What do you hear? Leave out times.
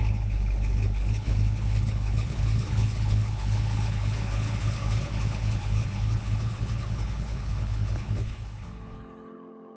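A 1957 Chevrolet Bel Air's 350 V8, fitted with headers and a dual exhaust with Flowmaster mufflers, running with a steady, deep exhaust note.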